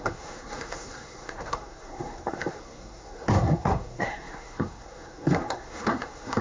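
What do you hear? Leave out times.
Irregular knocks, clunks and handling noises of household objects being moved about.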